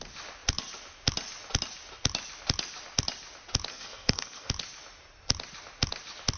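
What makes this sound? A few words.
pistol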